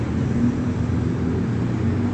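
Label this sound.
vehicle engine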